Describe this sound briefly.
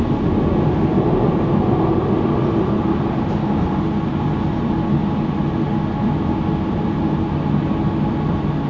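Tram running along the rails, heard from inside the car.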